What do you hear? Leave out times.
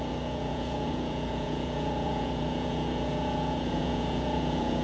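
Steady machine hum at an even level.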